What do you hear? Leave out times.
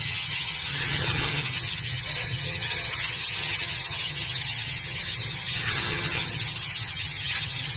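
Six-head weigher packing machine running: a steady low hum under a constant hiss, with a few soft rustles of plastic sachets being handled.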